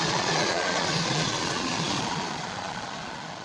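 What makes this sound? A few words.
passenger train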